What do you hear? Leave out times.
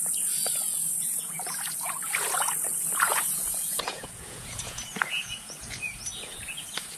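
Summer streamside ambience.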